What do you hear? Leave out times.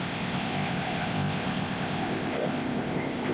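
Tourist road train, a wheeled tractor unit styled as a steam locomotive pulling open passenger carriages, driving past with its engine running steadily.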